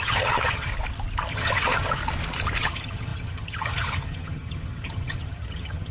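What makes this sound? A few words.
water splashing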